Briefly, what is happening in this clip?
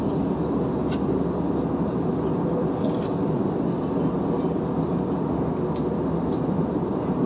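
Steady roar of a jet airliner's engines and airflow heard inside the passenger cabin in flight.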